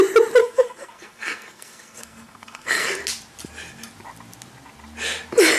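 A person laughing: a quick run of short ha-ha pulses in the first second, then two softer, breathy laughs, one in the middle and one near the end.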